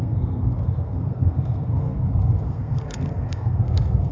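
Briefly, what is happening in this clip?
Steady low rumble of a car driving, heard from inside the cabin.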